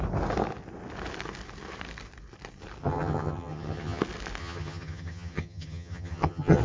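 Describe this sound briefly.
Reformed gym chalk being crushed between the palms and fingers into a tray of loose chalk powder.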